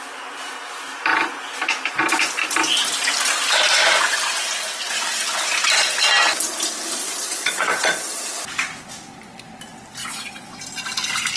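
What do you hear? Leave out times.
Washing up at a kitchen sink: plates and pans clattering, and water running and pouring, including hot water poured from an electric kettle over a frying pan.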